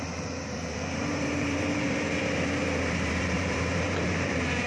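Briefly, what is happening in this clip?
Tracked hydraulic excavator's diesel engine running under load, its pitch dipping and rising a little as the boom digs, lifts and swings. A few sharp knocks of gravel and bucket.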